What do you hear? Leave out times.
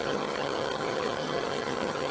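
Steady hiss with a faint constant hum: the background noise of the recording, with no distinct sound event.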